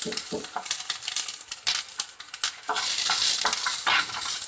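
Peeled garlic cloves sizzling lightly in a little hot oil in a metal pan, with a wooden spatula stirring them and scraping against the pan in frequent irregular scrapes and clicks.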